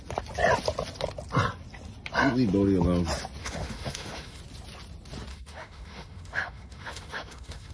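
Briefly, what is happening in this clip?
Two American bully dogs playing rough.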